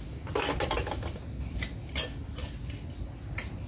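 Metal ladle clinking and scraping against a metal cooking pot as food is dished out. A small cluster of sharp clicks comes about half a second in, then scattered single clicks.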